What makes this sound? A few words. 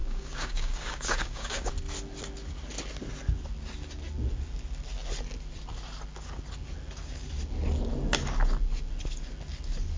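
trading cards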